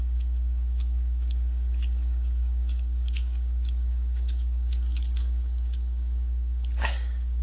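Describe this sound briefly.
A person chewing tteokbokki rice cakes, with scattered small mouth and toothpick clicks, over a steady low hum.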